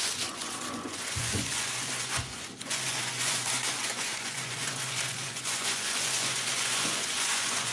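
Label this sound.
plastic bag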